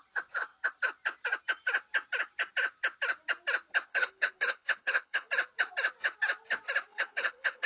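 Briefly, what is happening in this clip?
Lal keklik (chukar partridge) calling.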